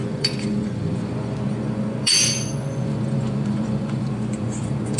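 Steel milling cutters clinking against one another in a wire basket as a hand moves them: a faint clink about half a second in, a louder ringing clink a little after two seconds, and another near the end, over a steady low hum.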